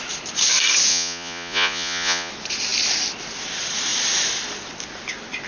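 Poster board and paper strips sliding and rustling over a carpeted surface as they are moved by hand, in several soft swishes, with a couple of light clicks near the middle.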